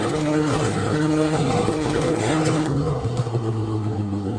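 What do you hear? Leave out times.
Snowmobile engine running at a steady speed.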